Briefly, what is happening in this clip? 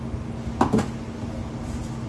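Unboxing handling sounds.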